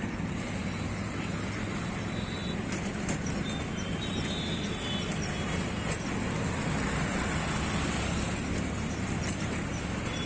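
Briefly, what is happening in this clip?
Auto-rickshaw's small engine running steadily while riding in its open cabin, with road and traffic noise all around.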